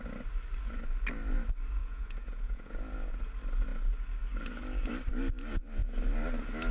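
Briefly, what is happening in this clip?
Off-road motorcycle engine revving up and down as the bike rides a wooded trail, with rattles and a few sharp knocks from the bike over rough ground.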